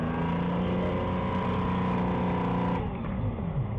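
Tracked armoured vehicle's engine revving hard under load as the vehicle drives up a bank, held high and steady, then the revs drop away about three seconds in.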